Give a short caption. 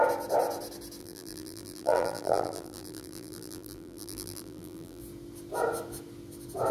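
A paper stump rubbing graphite powder into drawing paper in short strokes, often in quick back-and-forth pairs.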